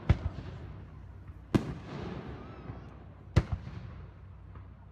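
Aerial firework shells bursting: three sharp bangs, roughly one and a half to two seconds apart, each followed by a lingering crackling trail.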